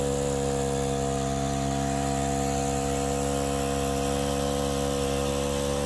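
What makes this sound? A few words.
spray pump engine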